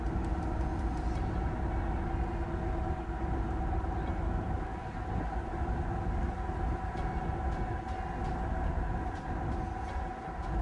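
Steady road noise from inside a moving Hummer: a deep rumble with a constant hum of several tones over it.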